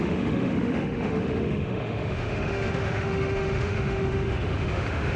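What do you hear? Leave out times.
Sport motorcycle engine under way at road speed, with heavy wind noise on the microphone.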